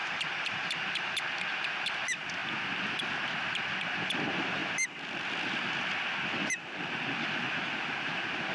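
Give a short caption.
Steady outdoor rushing noise picked up by the osprey nest-cam microphone.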